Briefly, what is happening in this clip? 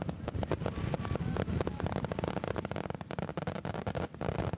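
Fireworks display: aerial shells bursting in a rapid, unbroken barrage of bangs with no pauses between them, the grand finale.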